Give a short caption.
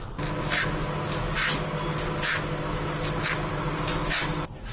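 Chef's knife chopping on a plastic cutting board: slower cuts through raw fish fillet.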